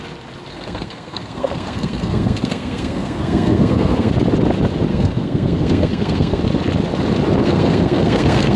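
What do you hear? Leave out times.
Pickup truck driving slowly while towing a portable sawmill.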